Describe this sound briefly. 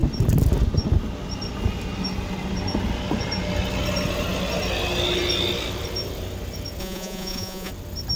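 Riding noise of a bicycle on a paved path: a steady low rumble of wind and tyres.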